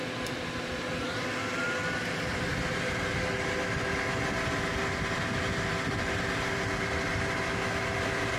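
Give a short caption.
Graphics card cooling fans, one a replacement MSI 87 mm ball-bearing fan, running at full speed: a steady loud whir with a hum of several steady tones.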